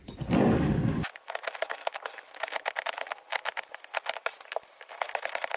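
Linocut gouge cutting into a linoleum block: a quick run of short, scratchy carving strokes, several a second, as small chips are pared away. A brief handling bump about half a second in, just before the carving starts.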